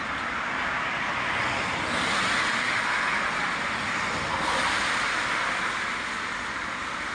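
Road traffic noise: a steady rush of passing vehicles that swells for a few seconds in the middle and then eases.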